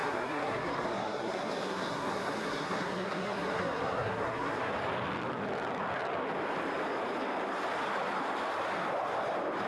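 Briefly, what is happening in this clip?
Eurofighter Typhoon jet fighter's twin jet engines in afterburner, a loud, steady noise as it flies its display.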